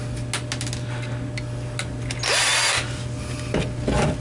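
Cordless drill-driver spinning a small screw out of a cell phone's casing in one short burst of about half a second, about two and a half seconds in, its motor whine rising as it spins up. A few light clicks of the parts being handled come before and after.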